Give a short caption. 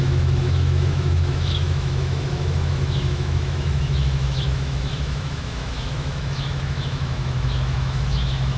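A motor running steadily.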